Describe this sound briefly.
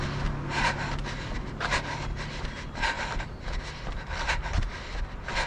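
A runner's footfalls on a concrete sidewalk, with breathing, picked up by a head-mounted camera.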